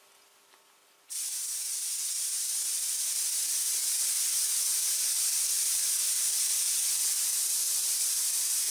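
Gravity-feed airbrush spraying paint: a steady hiss of air starts about one and a half seconds in and cuts off sharply near the end.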